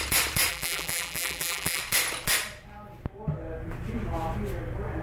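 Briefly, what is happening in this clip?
SCCY CPX-1 9mm pistol's slide being worked back and forth by hand on the freshly cleaned and oiled gun.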